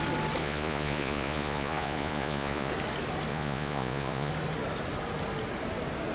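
Steady crowd babble: many people talking at once in an indistinct wash of voices.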